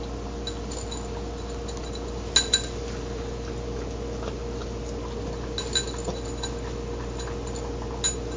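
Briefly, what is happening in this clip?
French bulldog eating dry kibble from a stainless steel bowl: irregular metallic clinks as food and muzzle knock against the bowl.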